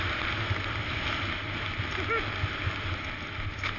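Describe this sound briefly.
Wind rushing over a helmet-mounted action camera while riding downhill, with the hiss and scrape of edges sliding on packed snow and a few small bumps along the way.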